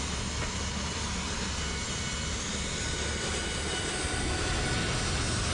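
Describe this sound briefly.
Rover 1S60 gas turbine on a homemade garden tractor running steadily under load while the tractor pulls a rototiller through soil: a steady high whine over a loud rush.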